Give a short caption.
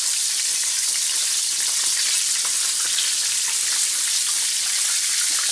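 Floured, custard-soaked bread slices (torrijas) frying in hot oil in a frying pan.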